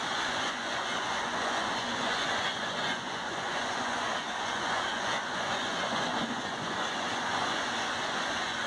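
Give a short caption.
An express train's red Indian Railways LHB coaches passing at speed: a loud, steady rolling noise of steel wheels on rail.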